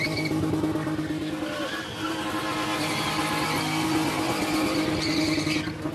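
Box-shape BMW E30 spinning: the engine held at one steady pitch at high revs while the rear tyres spin and screech on the tarmac.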